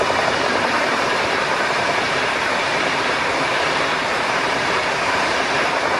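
ED250 Pendolino high-speed electric train running past at speed: a loud, steady rush of wheels on rails.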